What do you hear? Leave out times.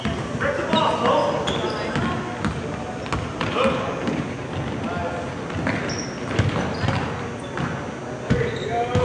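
Basketball bouncing on a hardwood court as players dribble, in short irregular strokes, with the voices of players and spectators calling out at times.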